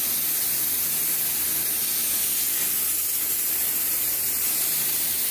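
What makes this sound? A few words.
spray gun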